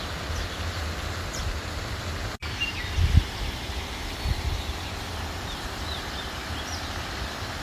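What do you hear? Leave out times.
Open-air ambience.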